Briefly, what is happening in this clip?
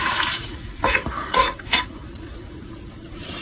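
Spaghetti and cheese sizzling in a nonstick frying pan while metal tongs stir and toss it, with small clicks of the tongs against the pan.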